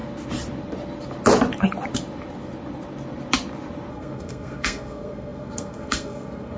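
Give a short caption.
Thin diary paper being handled as sewn pages are peeled apart from the binding: irregular crinkles, rustles and sharp paper snaps.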